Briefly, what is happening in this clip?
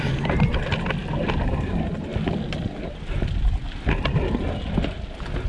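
Road bike being ridden up a narrow village lane: low rumble of wind and rolling noise on the camera microphone, with scattered clicks.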